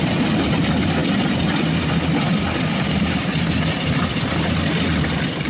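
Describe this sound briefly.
Combine harvester running steadily while cutting rice.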